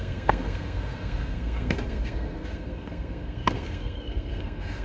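Tennis balls struck with rackets during a baseline rally: sharp pops, two loud near hits about three seconds apart with a fainter far hit between them. A steady low rumble sits under them.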